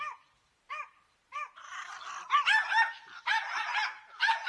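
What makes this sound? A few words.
dog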